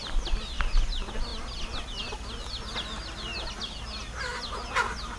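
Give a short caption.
A flock of free-range chickens clucking and calling, many short overlapping calls at once.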